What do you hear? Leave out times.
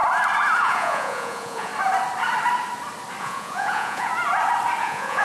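A pack of coyotes howling together: several voices overlapping, their calls gliding up and down in pitch and breaking into wavering yips.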